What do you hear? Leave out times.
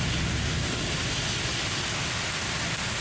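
Steady rain falling during a thunderstorm.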